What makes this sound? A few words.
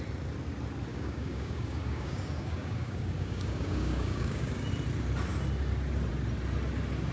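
traffic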